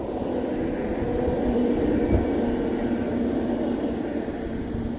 Soundscapes > Urban
Passing Tram 25
A sound of a tram passing by. The sound was recorded from Tampere, next to the tracks on the street. The sound was sampled using a phone, Redmi Note 10 Pro. It has been recorded for a course project about sound classification.